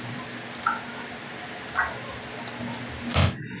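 A few faint computer mouse and keyboard clicks, about one a second, then one sharper, louder click a little after three seconds in.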